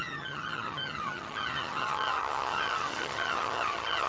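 A seabird colony calling: many short, squeaky, overlapping calls rising and falling in pitch, one after another, over a low rush of sea and wind.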